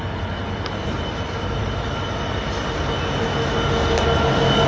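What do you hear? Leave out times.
Freightliner Class 66 diesel locomotive.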